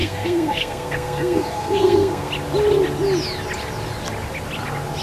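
Great horned owl hooting: a run of low, arched hoots in quick succession that stops about two-thirds of the way through, over the high chirps of small birds.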